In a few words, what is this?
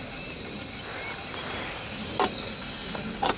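hiss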